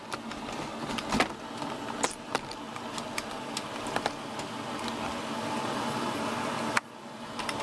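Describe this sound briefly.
A steady mechanical hum that slowly grows louder, with a few sharp clicks and knocks from handling things.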